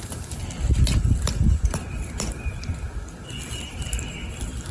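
Four sharp taps, about two a second, over low rustling handling noise.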